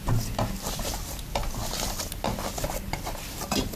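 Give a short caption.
Soft maida dough being handled and kneaded by hand in a bowl: scattered soft taps and knocks.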